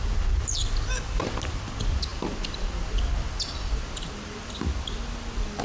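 Tennis rally on a hard court: a tennis ball struck by rackets and bouncing, heard as several sharp knocks, two of them about a second apart.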